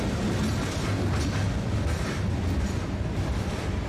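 CSX freight train rolling along the rails: a steady low diesel locomotive drone, with a few wheel clicks on the track.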